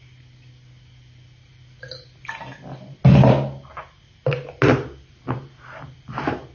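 Hard plastic handling sounds. A loud thunk about three seconds in as the plastic water jug is set down on the counter, then a run of plastic clacks and clicks as the black folding bowl lid is fitted and twisted onto the plastic dog water bottle.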